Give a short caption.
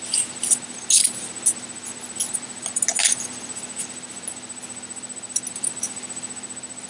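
Small Christmas ball ornaments clicking and rubbing against each other in the fingers.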